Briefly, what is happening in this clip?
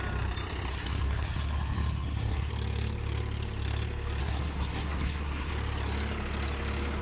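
Swaraj 963 FE tractor's three-cylinder diesel engine running steadily at low engine speed under load, pulling a disc harrow through dry soil.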